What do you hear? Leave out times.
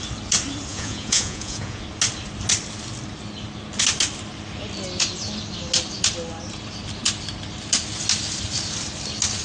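Wooden sticks beating piles of dried bean plants on bare ground, threshing the beans out of their pods.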